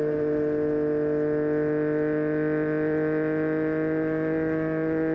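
Yamaha MT-09's inline three-cylinder engine through a Yoshimura R55 slip-on exhaust, pulling steadily in one gear with its pitch creeping slowly upward.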